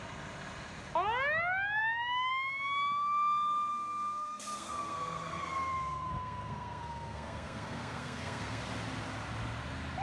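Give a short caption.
Emergency vehicles responding.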